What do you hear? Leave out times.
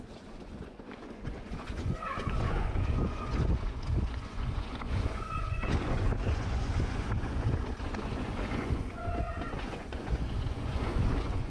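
Wind buffeting the microphone of a camera on a moving mountain bike, over the rumble and rattle of the bike rolling along a trail.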